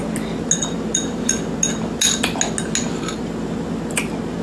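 Fork clinking and scraping against a ceramic bowl while scooping out soft carrots: about a dozen irregular clinks, several with a brief bright ring, the loudest a little over two seconds in.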